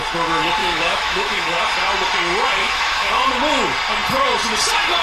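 Television football broadcast audio: a commentator's voice calling the play, quieter than the room speech around it, over a steady crowd hiss.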